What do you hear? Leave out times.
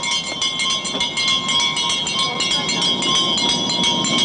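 A school handbell rung rapidly and without pause.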